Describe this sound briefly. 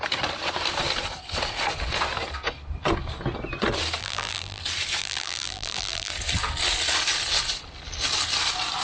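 Handling packaging: a cardboard box opened and a new K&N panel air filter taken out and unwrapped from its plastic bag, with crinkling plastic and a scattering of clicks and knocks.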